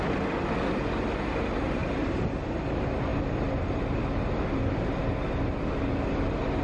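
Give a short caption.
Scania truck's diesel engine with HPI unit injectors running steadily at idle.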